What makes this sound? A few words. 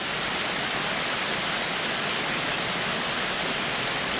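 waterfall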